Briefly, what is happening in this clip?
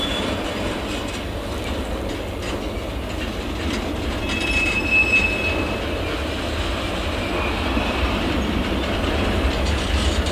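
Covered freight wagons rolling past, a steady low rumble of wheels on rail, with several short high-pitched wheel squeals.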